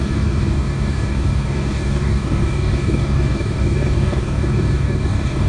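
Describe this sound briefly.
Helicopter in flight heard from inside the cabin: a steady, loud low rotor beat with a constant high turbine whine.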